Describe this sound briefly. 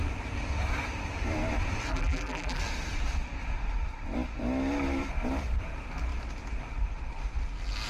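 Two-stroke dirt bike engine (KTM 300) revving in uneven surges, its pitch wavering up and down.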